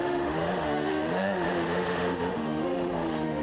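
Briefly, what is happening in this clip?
Dirt bike engine running hard, heard close up from the bike itself, its pitch rising and falling over and over as the throttle is opened and shut through the track's jumps and turns.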